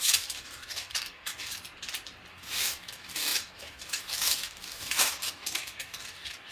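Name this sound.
card wrapper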